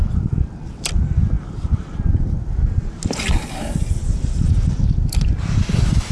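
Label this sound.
wind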